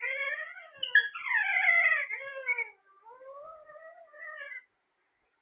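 Alexandrine parakeets calling: a string of overlapping calls that slide up and down in pitch. They are loudest between about a half and two and a half seconds in; softer calls follow and stop about four and a half seconds in.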